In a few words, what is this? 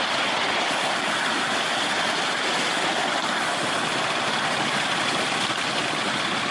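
steam locomotive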